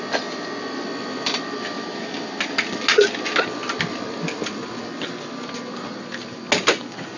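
A faint steady hum with scattered sharp knocks and clicks: a quick cluster about three seconds in, the loudest moment, and a pair of knocks near seven seconds.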